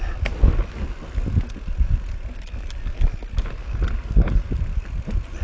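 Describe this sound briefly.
Mountain bike riding fast down dry, loose forest singletrack: tyres rolling over dirt and roots, with the bike rattling in irregular knocks over a low rumble.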